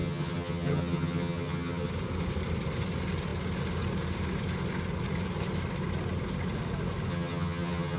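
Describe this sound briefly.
Tracked rice combine harvesters running steadily under load as they cut lodged rice, a continuous engine and machinery rumble.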